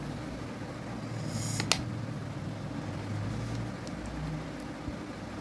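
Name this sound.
hum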